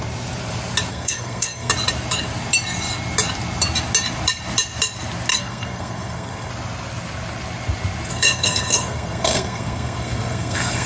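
Kitchen utensils clinking against cookware as raw chicken is tipped and scraped into a pot of fried onions: a quick run of about a dozen sharp clinks, then a few more a little later. A hiss builds near the end.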